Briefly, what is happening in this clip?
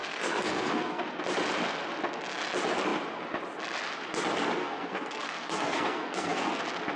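New Year's fireworks going off in a dense, continuous barrage of overlapping bangs and crackles.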